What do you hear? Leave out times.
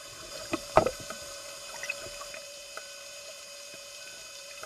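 Underwater ambience heard through a camera's underwater housing.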